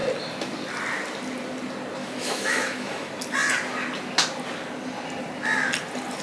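Eating sounds: fingers mixing rice and fish curry on a steel plate, and chewing, with a sharp click about four and a half seconds in. Several short harsh bird calls sound in the background.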